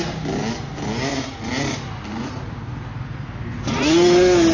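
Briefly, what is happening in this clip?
Motocross dirt bike engines revving hard and shifting, their pitch climbing and dropping again and again as the bikes ride the track.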